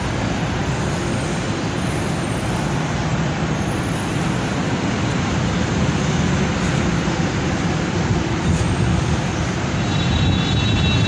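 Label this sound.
traffic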